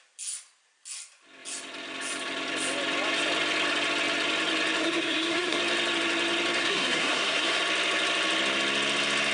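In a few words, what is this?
moped engine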